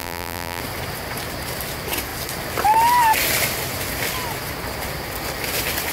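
A single short, clear animal call about halfway through, rising and then holding steady for about half a second, followed a second later by a much fainter short call, over quiet forest background.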